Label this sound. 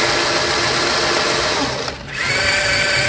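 RC truck motor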